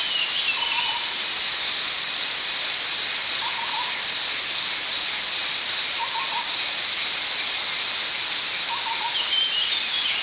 種瓜坑溪, 南投縣埔里鎮 - For downstream valley
Cicada sounds, Bird sounds, stream, For downstream valley
Zoom H2n MS+XY